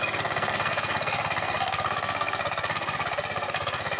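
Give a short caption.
Small single-cylinder diesel engine running with a fast, even beat, driving a centrifugal water pump that draws from a tube well about 20 feet deep. Water gushes from the pump outlet as the pump pulls full flow.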